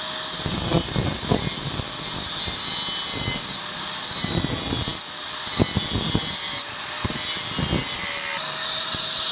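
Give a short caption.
Electric angle grinder running, its cutting disc grinding down the pulser bump on a Yamaha Mio's magneto flywheel rotor, metal on metal. The high grinding note rises and falls in repeated passes as the disc is pressed in and eased off. The bump is being cut back to change the ignition timing to suit a Shogun CDI.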